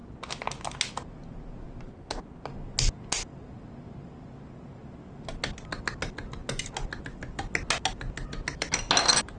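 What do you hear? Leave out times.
Small plastic model-kit parts clicking and snapping together in the fingers. The clicks come in quick clusters, with short pauses between them.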